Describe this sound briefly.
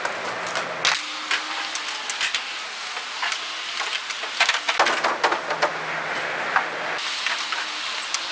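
Aerosol spray-paint can hissing in spurts against a wall, with scattered sharp clicks and taps.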